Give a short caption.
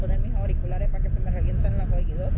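Steady low rumble of a coach bus's engine and road noise heard inside the cabin, with people's voices talking throughout, too indistinct to make out words.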